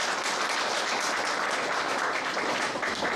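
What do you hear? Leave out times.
Audience applauding.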